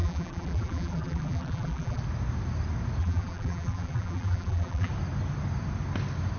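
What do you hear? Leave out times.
Steady low outdoor rumble, with a faint steady high buzz of insects and a few faint clicks.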